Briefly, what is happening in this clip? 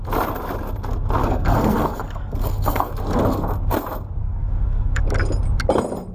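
Steel tie-down chains rattling and clanking in many short metallic knocks as they are pulled loose and dropped onto a wooden trailer deck, over a steady low rumble.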